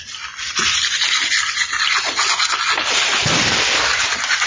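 Manual toothbrush scrubbing teeth in quick, repeated back-and-forth strokes, starting about a second in.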